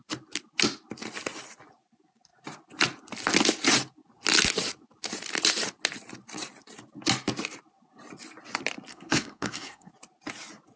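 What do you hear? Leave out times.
Fluffy slime being squeezed, poked and stretched by hand.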